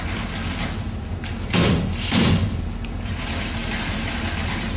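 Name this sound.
knock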